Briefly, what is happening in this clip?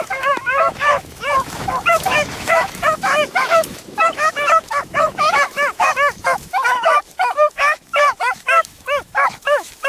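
Several beagles baying on a rabbit's scent trail.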